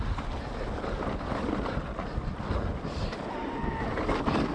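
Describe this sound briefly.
Mountain bike descending a trail at speed: wind buffeting the helmet or chest camera's microphone over a steady rumble of tyres on dirt and stones, broken by frequent sharp knocks and clatters as the bike hits bumps.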